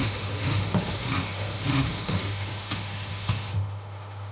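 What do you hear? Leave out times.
Onion and ginger-garlic paste sizzling in oil in a steel pan while being stirred with a slotted turner, with a few sharp knocks of the utensil against the pan.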